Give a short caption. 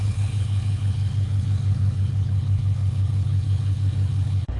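Dodge Charger Scat Pack's 6.4-litre Hemi V8 with long-tube headers idling: a steady, deep, even-pulsed exhaust rumble.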